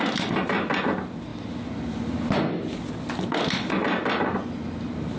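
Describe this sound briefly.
Chiropractic drop table's drop section giving way under quick hand thrusts on the mid-back.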